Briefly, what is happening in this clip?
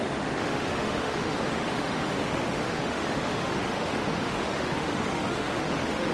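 Steady, unchanging white noise for sleep, weighted toward the low end so it sounds like a deep, even hush, with no breaks or changes in level.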